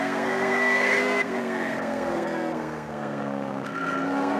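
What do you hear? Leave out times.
Super Late Model race car's V8 engine heard from inside the car, accelerating hard down each straight and lifting off into each turn.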